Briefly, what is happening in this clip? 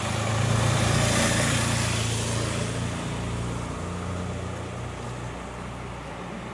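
Motor vehicles passing close by on a road.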